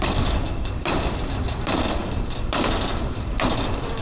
Dorset AONB, Dorchester, Dorset, UK - fence
Contact mics on a wire fence.
29 June 2015, 11:30